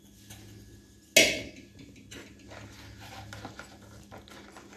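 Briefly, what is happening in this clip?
Boiled pineapple peel liquid pouring from an aluminium pot through a plastic strainer into a plastic container.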